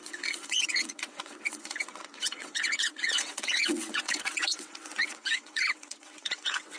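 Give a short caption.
Sped-up audio of children making a bed: a rapid run of squeaky, high chirping voices and clicks, with rustling bedding.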